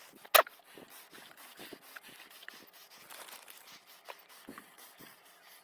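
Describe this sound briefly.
Hands crumbling clumped potting compost into a wooden seed-tray crate: a faint, irregular crackly rustling of soil.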